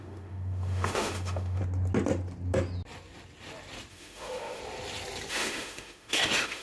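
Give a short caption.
A small shovel digging and turning a compost pile of soil and dry leaves: scraping and rustling.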